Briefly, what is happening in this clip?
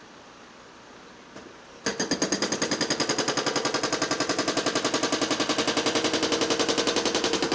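Hydraulic breaker hammering in long runs of rapid blows.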